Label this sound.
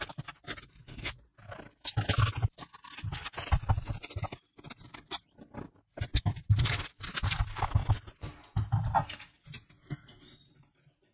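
paper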